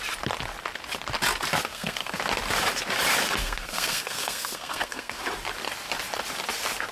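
Nylon stuff sack and backpack fabric rustling and crinkling as gear is pulled out of the pack, with many small clicks and knocks of items being handled.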